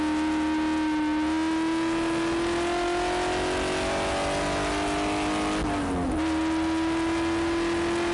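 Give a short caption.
Spec Corvette's V8 engine at racing speed, heard from the car's own onboard camera. It climbs in pitch under acceleration and drops suddenly at gear changes several times, falling away as the car slows for corners.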